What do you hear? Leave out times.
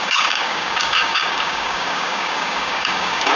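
Hands handling the plastic frame, carriage and timing belt of a stripped-down Epson inkjet printer, making scattered clicks and clacks over a steady hiss.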